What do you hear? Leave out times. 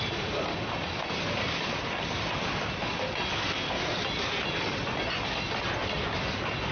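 Covered grain hopper cars of a unit train rolling past on bolted jointed rail: a steady rumble of wheels, with repeated clickety-clack clicks as the wheels cross the rail joints.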